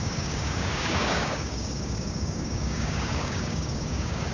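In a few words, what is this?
waves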